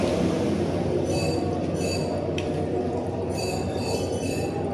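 Fork and spoon scraping and clinking against a ceramic noodle bowl as the noodles are stirred and lifted. There are two spells of short, high, ringing squeaks, about a second in and again near the end.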